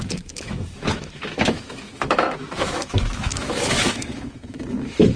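Wooden berth slats and cabin panels being lifted out and shifted about, with a run of knocks and clatter and a stretch of scraping about three and a half seconds in.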